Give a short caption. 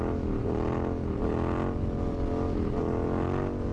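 Motorcycle engine pulling away and riding, its pitch rising and falling over and over with the throttle and gear changes.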